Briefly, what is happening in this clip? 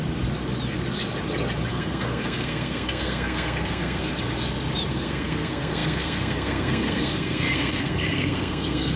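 Outdoor ambience with scattered small bird chirps over a steady background noise.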